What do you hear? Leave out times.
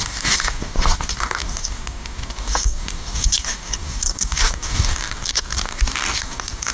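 Packaging being opened by hand: crinkling, tearing and scattered sharp clicks.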